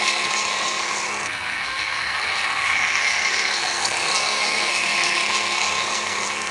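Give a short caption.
Model railway locomotive running slowly along the track, its small electric motor giving a steady whine over the rolling of the wheels on the rails.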